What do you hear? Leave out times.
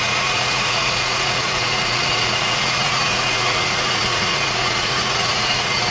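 Westinghouse J34 turbojet running steadily at part throttle, pushing a pontoon boat: a continuous even roar with a steady high compressor whine over it.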